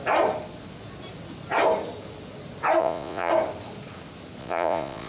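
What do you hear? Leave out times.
A dog barking repeatedly in the shelter kennels, about eight sharp barks at uneven intervals, often in pairs, while Boco chews his bone quietly.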